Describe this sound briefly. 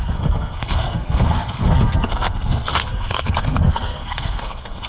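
Wind buffeting the microphone with the rattle and knocking of a Stingray bicycle being ridden along a road.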